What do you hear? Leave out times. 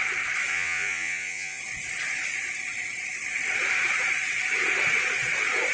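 Heavy rain falling in strong wind.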